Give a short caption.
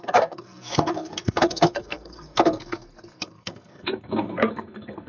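Two Beyblade Burst spinning tops launched into a plastic stadium, with a rapid, uneven run of sharp plastic clacks and rattles as they spin and collide with each other and the stadium walls.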